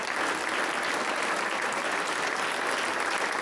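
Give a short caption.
Theatre audience applauding steadily at the curtain call, a dense patter of many hands clapping.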